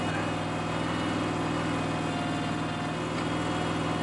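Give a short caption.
Small engine of a Terramite compact loader-backhoe running while its loader lowers a hanging engine block.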